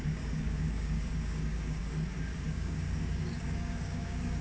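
Safari tram running, heard from on board: a steady low rumble of its drive and wheels.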